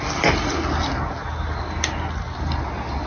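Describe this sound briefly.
Light, sharp clicks and taps of plastic resin tools and mixing cups being handled, about five ticks spread irregularly over a quiet room hum.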